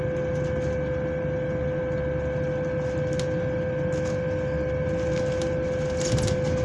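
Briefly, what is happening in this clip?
Steady high-pitched whine, one held tone with fainter overtones, from a bus's fan, which the uploader finds weird, heard inside the bus over the low rumble of the running vehicle.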